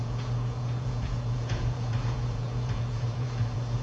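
Dry-erase marker stroking and tapping on a whiteboard in a few short, faint scrapes, over a steady low hum.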